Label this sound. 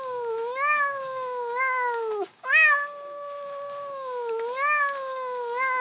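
chick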